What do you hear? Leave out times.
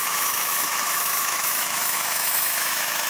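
Small engine of a crop-spraying rig running steadily at constant speed, driving the pump that feeds the spray lance.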